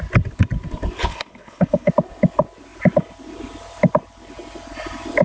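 Computer keyboard typing and mouse clicks: scattered sharp clicks, with a quick run of keystrokes a little after two seconds.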